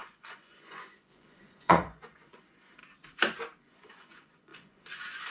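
Scattered clicks and knocks of hands working in the battery bay of a Losi Super Baja Rey 2.0 RC truck, with three louder knocks about two, three and a half, and five and a half seconds in.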